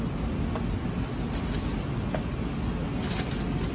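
Steady low rumble of street background noise, like passing traffic, with brief crinkling sounds about one and three seconds in.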